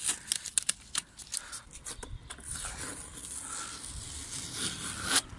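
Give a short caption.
Paper masking tape being peeled off a car's plastic bumper trim strip.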